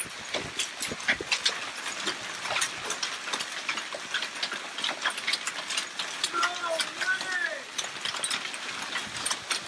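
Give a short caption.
Heavy hail pelting down: a dense, steady clatter of countless hailstones striking the ground and splashing into a pool, over an even hiss of the driving storm.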